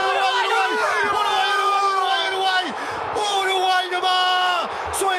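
A football commentator's drawn-out shout, one vowel held for long stretches with brief breaks for breath, over a stadium crowd, calling the final whistle.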